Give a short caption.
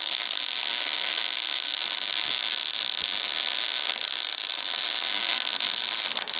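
Electric arc welding on steel: the arc runs with a steady crackling hiss. It breaks off for a moment a couple of times.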